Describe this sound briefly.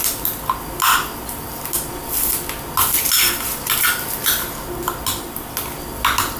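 Flat screwdriver prying at the rim of a 1960s Soviet metal flashlight: irregular sharp metallic clicks and scrapes of the blade against the metal body.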